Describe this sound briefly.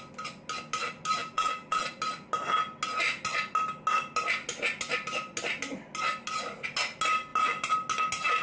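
A metal spoon scraping and knocking against the inside of an unglazed clay mortar as papaya salad is scooped out onto a plate.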